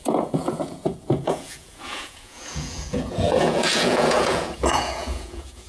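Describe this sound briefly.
Handling noise inside an opened tumble dryer: plastic wiring connectors and cable clips clicking and knocking as the heater wiring is unplugged and worked free.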